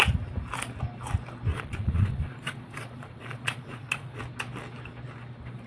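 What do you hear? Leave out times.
Close-up mouth sounds of a person biting and chewing raw cucumber: irregular crisp crunches and wet clicks, with a faint steady low hum beneath.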